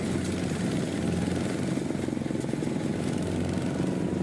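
Single-cylinder diesel engine of a two-wheel walking tractor running steadily, its chugging even and unbroken.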